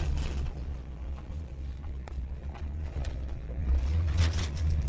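Car running, heard from inside the cabin: a low engine and road rumble that gets louder from about four seconds in as the car pulls away through a turn.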